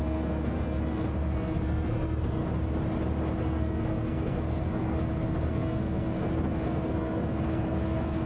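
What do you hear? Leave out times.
Volvo B7TL double-decker bus cruising, heard from the upper deck: a steady whine from the engine's cooling fan, the vacuum-cleaner-like "hoover" these buses are known for, over the drone of the diesel engine and road noise.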